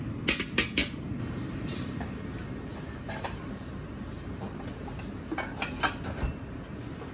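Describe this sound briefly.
Metal perforated ladle clinking and scraping against a wok and a ceramic platter as stir-fried chicken is heaped out, in short runs of sharp clinks over a steady low rumble of commercial kitchen equipment.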